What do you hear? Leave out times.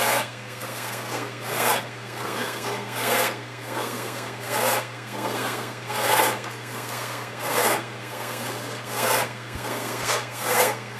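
An 1888–96 Disston No. 7 rip saw, 28 inches long with 6 points per inch, ripping 4/4 white oak by hand.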